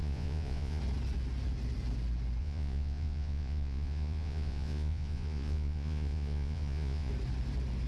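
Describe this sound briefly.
Vehicle engine running steadily, heard from inside the cab while driving slowly along a rough dirt field track.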